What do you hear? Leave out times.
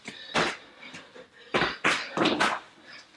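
A person doing burpees on a rubber floor mat: irregular thuds of hands and feet landing, mixed with hard, panting breaths.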